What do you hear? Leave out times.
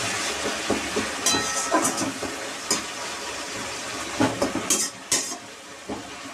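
Tomatoes and whole spices sizzling in hot oil in a metal kadai, stirred with a flat metal spatula that scrapes and clinks against the pan now and then.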